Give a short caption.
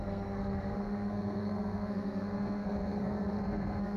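Multirotor drone's propellers and motors humming steadily at one pitch as it hovers low over pavement, heard from a camera mounted on the drone.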